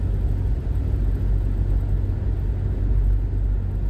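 Steady low rumble of a car driving along a paved highway, heard from inside the cabin: engine and tyre noise at a constant cruising speed.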